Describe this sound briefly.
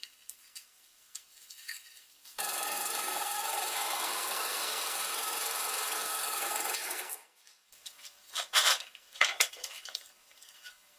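Drill press running and drilling into plywood.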